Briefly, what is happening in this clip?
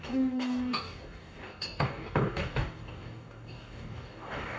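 Metal spoons clinking and scraping against soup bowls, with scattered knocks of dishes on a wooden dining table; a few sharp clinks ring briefly.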